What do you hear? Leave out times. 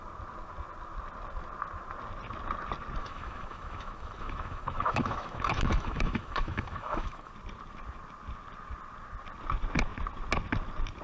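Rad Power RadRover fat-tire electric bike ridden over a rough dirt trail: tyre rumble and wind on the microphone under a steady high whine.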